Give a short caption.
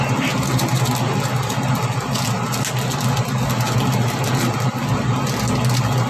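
Pork simmering in liquid in a pot on a gas stove: scattered small pops and crackles of bubbling over a steady low hum.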